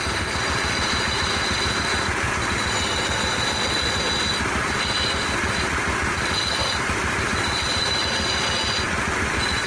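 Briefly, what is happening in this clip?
Motor-driven wood lathe running with a steady rumble while a long turning chisel cuts into the spinning wooden spindle. A high whine keeps coming and going over it.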